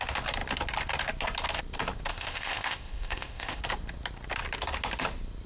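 Typing on a computer keyboard: quick, irregular runs of key clicks with brief pauses, and one louder keystroke near the end.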